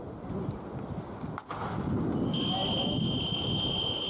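Murmur of spectators' voices at a ballpark, with one sharp crack of a bat hitting a ball about one and a half seconds in. From about halfway on, a steady high-pitched tone sounds.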